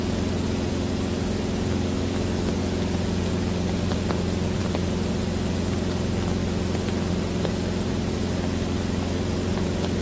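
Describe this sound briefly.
Steady drone of a 1960 Mooney M20A's four-cylinder Lycoming engine and propeller, heard in the cabin during the climb, with an even hiss over it.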